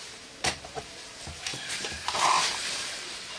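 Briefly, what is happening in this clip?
Handling noises on a wooden desk.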